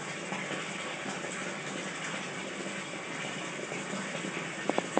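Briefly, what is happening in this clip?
Steady rush of splashing water from an aquarium waterfall, even and unbroken.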